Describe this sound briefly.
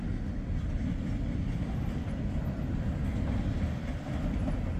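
Wheeling & Lake Erie freight train rolling past.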